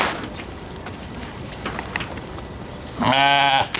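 A sheep bleats once near the end, a single call lasting a little over half a second. There is a brief soft rustle at the start.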